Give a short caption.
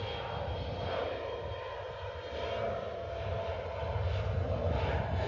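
Aircraft engines running on the airfield, gradually growing louder, with a faint high whine over a steady rumble.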